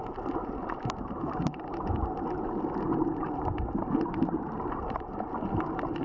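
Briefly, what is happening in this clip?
Water sloshing and gurgling around a camera held underwater, heard muffled, with scattered sharp clicks throughout.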